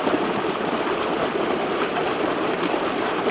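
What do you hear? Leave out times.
River water rushing and splashing over and between large boulders in small cascades, a steady, even burble of running water.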